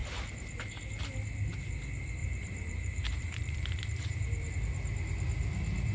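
Night insects trilling steadily at two high pitches, one a fast pulsing trill. Scattered light clicks and steps sound over a low rumble that builds slightly toward the end.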